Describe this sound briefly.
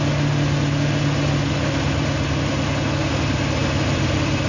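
1968 Chevelle SS V8 running on a chassis dyno. It holds a steady engine speed for most of the stretch.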